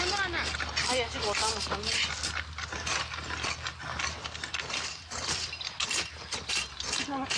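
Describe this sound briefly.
Hand hoes chopping and scraping through dry soil as weeds are cut between rows of corn: a steady run of short scrapes and knocks. Faint voices carry in the background.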